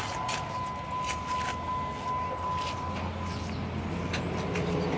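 Steady idle of a 2005 Dodge Ram 2500's 5.9 Cummins inline-six turbo diesel, growing louder near the end, with a few footsteps on concrete.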